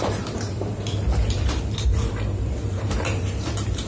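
Chewing and biting noises with faint, irregular clicks and taps of eating.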